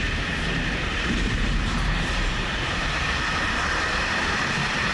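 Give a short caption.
Running noise of a moving train heard from inside the carriage: a steady rumble.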